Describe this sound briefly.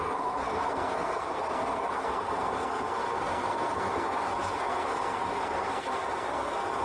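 Electric mixer grinder running steadily at full speed, its blade whipping a thick dahi bada batter in the stainless steel jar.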